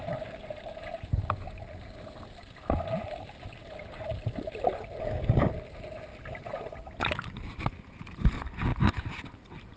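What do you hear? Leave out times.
Muffled underwater water noise heard through a waterproof camera housing held by a swimming snorkeler, with low rumbles of movement. Several sharp clicks and knocks on the housing come through along the way.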